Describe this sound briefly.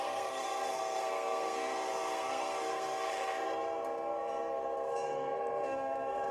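Diesel locomotive air horn blowing a long chord for a grade crossing, with short breaks.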